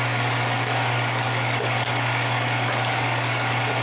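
Light clicks and ticks of a small screwdriver prying at the metal tabs of an FM IF transformer can, a handful of scattered strokes with the two sharpest about two seconds in, over a steady low hum.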